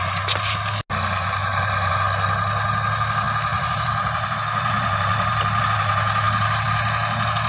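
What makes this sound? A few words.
tractor engine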